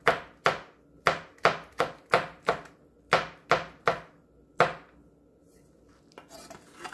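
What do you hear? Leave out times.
Chef's knife slicing a red chili pepper on a cutting board.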